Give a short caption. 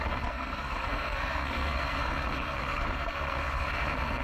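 Radio-controlled car driving fast on asphalt, heard from a camera mounted on it.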